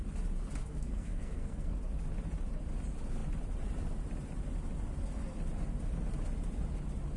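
Small car driving slowly along a street, heard from inside the cabin: a steady low rumble of engine and road noise.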